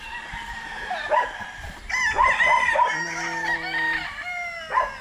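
Several gamefowl roosters crowing, their calls overlapping, with one long held crow from about two to four seconds in.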